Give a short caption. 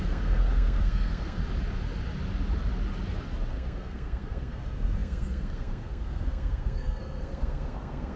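Street traffic.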